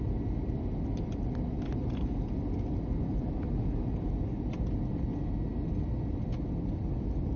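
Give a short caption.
Steady cabin noise inside a jet airliner on its descent: the deep rumble of the engines and rushing air, with a faint thin whine above it.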